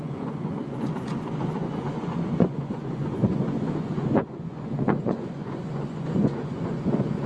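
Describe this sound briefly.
Tracked lifeboat launch tractor running as it tows the lifeboat on its carriage.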